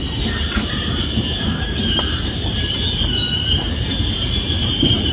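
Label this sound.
insect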